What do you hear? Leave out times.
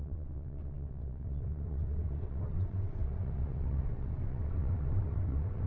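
Steady road and engine noise inside a moving car's cabin at highway speed, with a strong low drone.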